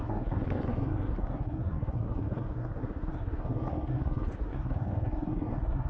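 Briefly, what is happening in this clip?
Off-road motorcycle engine running steadily as the bike creeps over a rocky trail, with occasional knocks and rattles from the bike over the stones.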